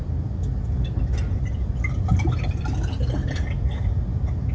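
Rapid fixer being poured from a plastic bottle through a funnel into a graduated cylinder: a trickle of liquid with small dripping sounds, mostly between about one and four seconds in, over a steady low background rumble.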